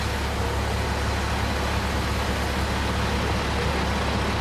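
Heavy emergency truck's engine running with a steady low rumble as it rolls slowly up close, over a steady hiss of rain and tyres on the wet road.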